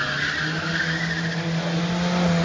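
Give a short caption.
Rally car launching with its tyres squealing.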